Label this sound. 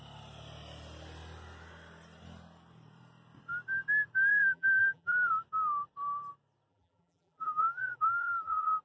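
whistling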